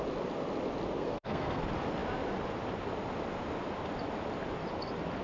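Steady rush of river water, a continuous noise with no pitch, which drops out for an instant about a second in.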